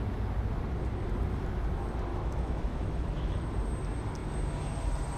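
Wind buffeting the microphone, a steady low rumble, with a faint thin high-pitched whine held steady above it and growing a little toward the end.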